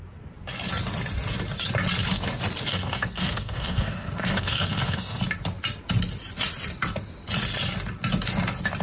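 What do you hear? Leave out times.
Dense crackling and popping from a binchotan charcoal fire in a shichirin grill, many sharp snaps over a steady hiss.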